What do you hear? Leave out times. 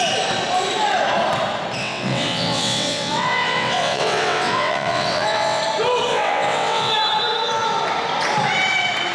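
Indoor basketball game in a large, echoing gym: indistinct voices of players and spectators calling out over one another, with a basketball bouncing on the hardwood court and a few short, high squeaks.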